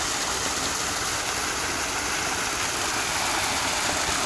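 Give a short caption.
Water in a rice-field irrigation ditch spilling over a small drop into a churning pool below: a steady rush of falling water.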